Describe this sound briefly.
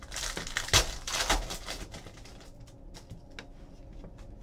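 A foil trading-card pack from a Donruss basketball box being torn open.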